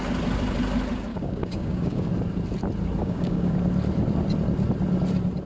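Outrigger fishing boat's engine running steadily under way, with wind buffeting the microphone and water rushing past the hull.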